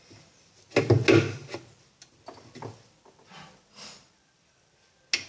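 Hard plastic parts of a top-load washing machine's agitator knocking and scraping as its upper section is seated and a long screwdriver carrying the fixing screw is worked down the centre tube. A loud clunk comes about half a second in, fainter knocks and scrapes follow, and there is a sharp click near the end.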